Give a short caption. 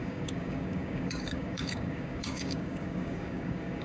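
Metal fork clinking and scraping against a dinner plate while picking up mixed vegetables: scattered sharp clicks, several in quick clusters, over a steady low hum.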